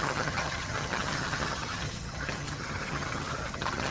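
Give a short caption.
Santa Cruz Bullit electric mountain bike ridden over a wet, slick dirt trail: a steady rush of tyre and wind noise on the camera microphone, with frequent rattles and knocks from the bike over rough ground.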